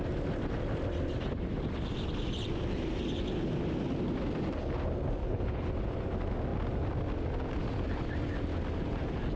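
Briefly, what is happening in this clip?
Onboard sound of a go-kart's small engine running hard at racing speed, its pitch rising and falling with the throttle through the corners, mixed with heavy wind noise on the camera microphone.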